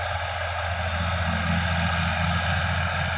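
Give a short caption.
Sonalika DI-50 RX tractor's diesel engine running steadily under load while it drives a rotary tiller through dry soil.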